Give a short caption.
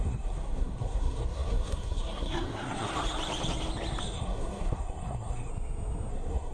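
Go-kart heard from an onboard camera.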